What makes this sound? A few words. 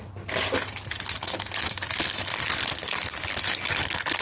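chewing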